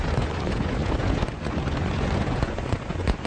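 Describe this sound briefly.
Fireworks display: shells bursting and crackling in a dense, continuous barrage of pops and booms.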